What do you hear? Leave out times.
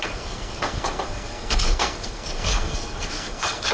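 Irregular metal clicks, taps and scraping as Porsche 912 pedal cluster parts are handled and fitted together, a tube being worked into its bushings.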